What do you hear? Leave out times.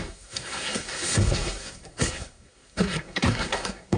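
Gear being loaded into a car's cargo area: a hard carry case and other items set down and shifted, giving a string of irregular thuds and knocks with rustling between them.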